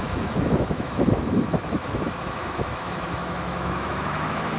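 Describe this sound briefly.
John Deere 4440's turbocharged six-cylinder diesel idling steadily, with scattered crunching footsteps in snow.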